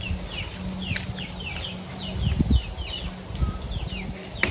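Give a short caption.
Birds chirping in a steady stream of short, falling high notes, with a few sharp clicks scattered through.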